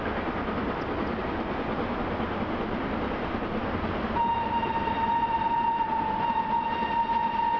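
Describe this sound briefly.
Gr 625 steam locomotive working its train, a steady rush of noise throughout.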